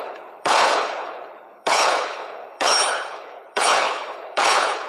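SCCY DVG-1 9mm micro-compact pistol fired five times in a slow string, about one shot a second, each report dying away over about a second. A thin metallic ring follows several of the shots as rounds strike the steel target.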